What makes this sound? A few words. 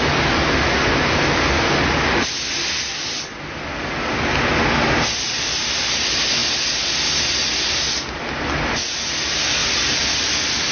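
spray gun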